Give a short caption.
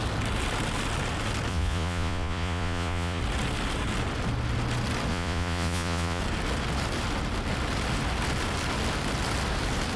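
Heavy rain hitting a car's roof and windshield, heard from inside the moving car over a steady low rumble of engine and road.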